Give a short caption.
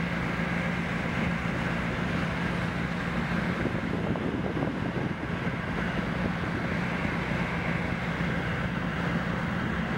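Steady hum and rumble of ship engines with a rushing wash of water, unchanging throughout.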